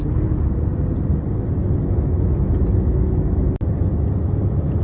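Semi-truck's engine and road noise heard from inside the cab as the lorry drives slowly, a steady low rumble. The sound cuts out for an instant about four seconds in.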